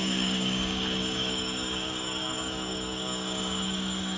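Small robotic catamaran's thruster motors running with a steady hum, a strong low tone with overtones, growing slightly quieter as the boat pulls away.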